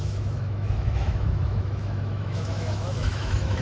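A steady low hum with a low rumble beneath it, running unchanged throughout.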